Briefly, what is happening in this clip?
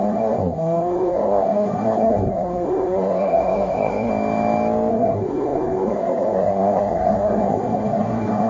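2019 Alpine A110's 1.8-litre turbocharged four-cylinder with the optional sport exhaust, heard from inside the cabin, accelerating hard from a launch-control start. The engine note climbs and drops back at each of five dual-clutch upshifts, which come further apart as the gears rise.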